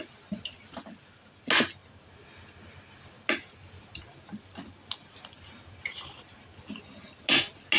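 Mouth sounds of a person eating fish and rice: scattered wet clicks and lip smacks while chewing, with sharper smacks about one and a half and three and a half seconds in and a quick run of them near the end.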